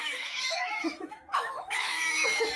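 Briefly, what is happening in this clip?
A young child screaming and crying in three long, high-pitched cries with short breaks between them.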